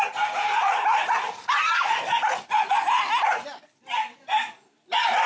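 Dogs barking and yelping excitedly, with high wavering cries, breaking off for about a second and a half around three and a half seconds in before starting again.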